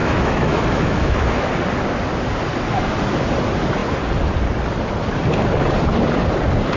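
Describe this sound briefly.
Surf washing and breaking against a rocky shoreline in irregular surges, with wind buffeting the microphone.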